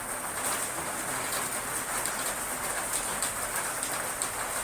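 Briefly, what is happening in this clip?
Steady rain falling: a constant hiss dotted with the ticks of individual drops.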